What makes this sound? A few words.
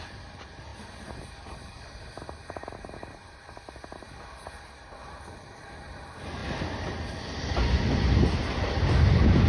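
freight train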